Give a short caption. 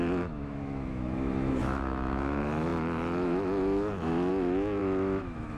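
Motocross bike engine revving hard and falling off over and over as it is ridden around the track.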